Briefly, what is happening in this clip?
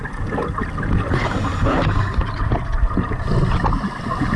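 Scuba diver breathing through a regulator underwater.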